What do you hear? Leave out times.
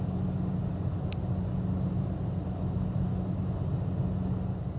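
Jet airliner engines at an airport. First a distant jet's steady rumble on its landing roll.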